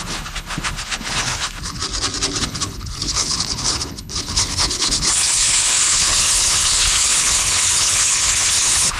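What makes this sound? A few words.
aerosol spray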